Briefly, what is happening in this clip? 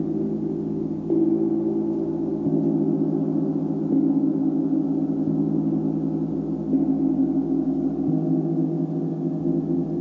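Sustained, layered ringing tones forming a low drone.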